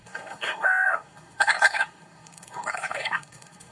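Three short, high-pitched, voice-like calls about a second apart, each rising then falling in pitch.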